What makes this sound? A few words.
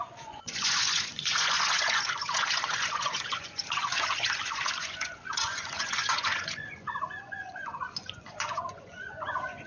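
water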